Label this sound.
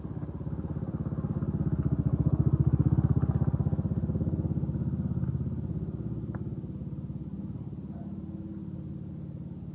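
vehicle engine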